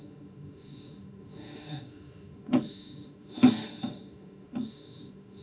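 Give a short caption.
A person breathing heavily through the nose, close to the microphone, while working a plastic glue syringe against a clear plastic jar. A few sharp plastic clicks sound over the breathing.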